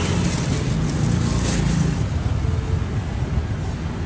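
Steady low rumble of street traffic, with no distinct event standing out.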